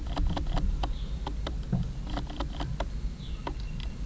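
Camera autofocus motor clicking rapidly and irregularly, several clicks a second, as it hunts for focus, over a low background rumble.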